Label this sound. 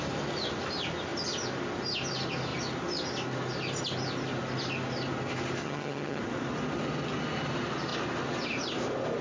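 sparrow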